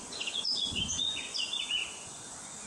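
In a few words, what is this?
birds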